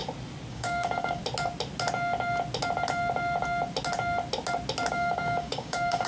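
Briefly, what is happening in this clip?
Morse code sent with a BaMaKey TP-III miniature iambic paddle: a mid-pitched sidetone beeps out dots and dashes in groups with short pauses between them. The paddle levers click as they are worked.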